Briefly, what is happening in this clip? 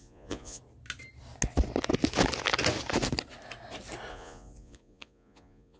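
Clicks and rattling handling noise from a DVD and its case being handled to load the disc into an Xbox: a few single clicks.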